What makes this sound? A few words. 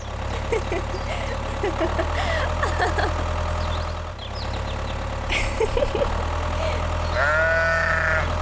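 tractor engine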